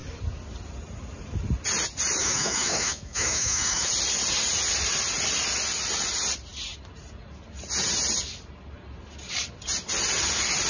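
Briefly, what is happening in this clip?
Compressor-fed paint spray gun hissing while spraying basecoat: a couple of short blips.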